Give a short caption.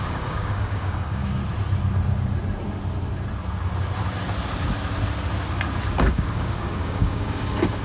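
Car engine idling steadily, with scattered clicks and knocks from the body being handled and one louder clunk late on, such as a door or tailgate latch.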